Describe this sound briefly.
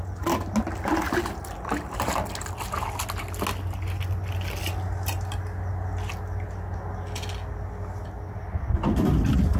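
Dishes washed by hand in plastic basins: water splashing with scattered clinks of metal cups, over a steady low hum.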